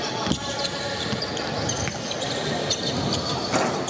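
Basketballs bouncing on a hardwood court in a large arena, with irregular sharp thuds over a background of faint voices.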